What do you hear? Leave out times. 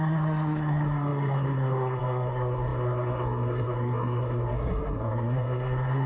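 Motorcycle engine running under way, with steady wind and road noise.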